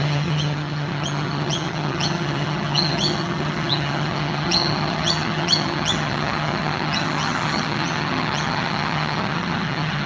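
A bird chirping repeatedly in short, sharp notes, roughly two a second and loudest midway, over a steady hiss of background traffic.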